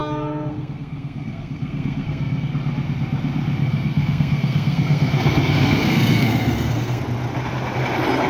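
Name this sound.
train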